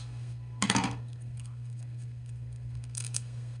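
Scissors snipping at the packaging of small toy fences: one sharp snip just after the start, a quick run of snips about a second in, and another short one near three seconds in, over a steady low hum.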